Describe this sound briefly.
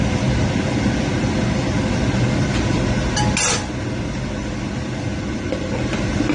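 A pan of soup bubbling on the stove under a steady kitchen hum.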